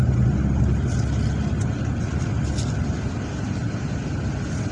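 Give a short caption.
Steady low rumble of road and engine noise heard from inside a moving vehicle's cabin, with a few faint clicks.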